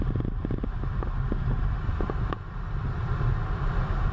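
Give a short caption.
Steady loud cockpit noise of a Eurofighter Typhoon in low-level flight: a deep engine rumble mixed with air rushing over the canopy, with scattered short knocks and rattles. Heard from inside the cockpit.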